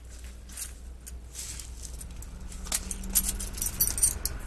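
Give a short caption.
Keys and metal fittings of a zippered key case being handled: a string of light clicks and rattles as the case is unzipped and the keys clink on its metal hooks.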